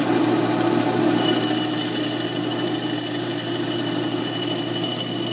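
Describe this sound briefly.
Gryphon C-40 diamond band saw running with a steady motor hum.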